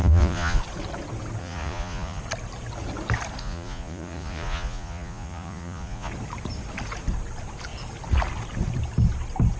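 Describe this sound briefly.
Water lapping and trickling against a plastic kayak's hull as it moves along a calm creek, with many faint drips and ticks and a few dull knocks on the hull.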